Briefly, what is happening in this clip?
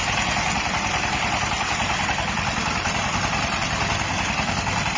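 Single-cylinder diesel engine of a walk-behind power tiller running steadily under load, driving a front-mounted reaper through standing rice.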